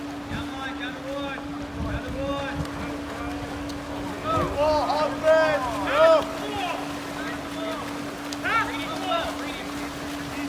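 Spectators yelling from the pool deck, loudest about halfway through, over the splashing of swimmers sprinting down the pool. A steady low hum runs underneath.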